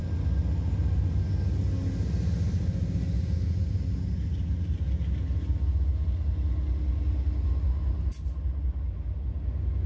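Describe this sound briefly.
Amtrak train passing close by: a loud, steady low rumble of the diesel locomotive and wheels on the rails.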